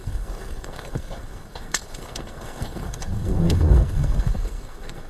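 White rhinoceros grazing close by: sharp snaps and tears as grass is cropped off, several times, the loudest about two seconds in and near the end. A low rumble lasts about a second, around three and a half seconds in.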